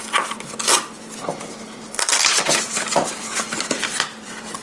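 Small cardboard accessory box being handled and opened by hand: scattered scrapes and sharp clicks of the card flaps and lid, busiest a little after two seconds in, over a faint steady hum.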